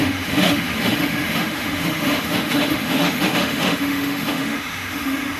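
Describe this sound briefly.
Homemade 3D printer at work: its stepper motors whir and change pitch as the print head moves.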